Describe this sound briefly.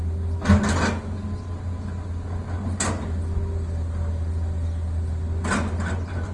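Hitachi ZX200 excavator's diesel engine running steadily under load while it digs and loads dirt.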